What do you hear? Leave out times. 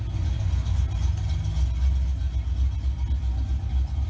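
Ford 302 (5.0 L) small-block V8 of a 1988 Mustang GT idling steadily, a deep even drone.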